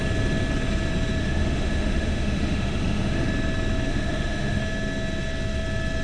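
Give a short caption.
Turbine helicopter running on the ground with its rotor turning, heard from inside the cabin: a steady turbine whine over a low rumble.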